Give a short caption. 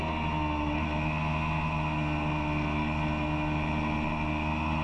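Kawasaki Ninja 300 parallel-twin engine running under way, recorded onboard the bike, holding steady revs through a bend.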